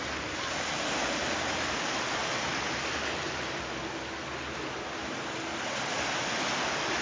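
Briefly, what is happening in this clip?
Sea waves washing.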